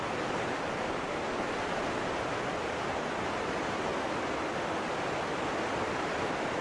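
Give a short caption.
Large waterfall pouring down a rock face: a steady, unbroken rush of falling water.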